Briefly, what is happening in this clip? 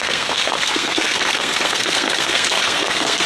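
Steady rain pattering on the fabric awning overhead, a dense run of sharp drop hits.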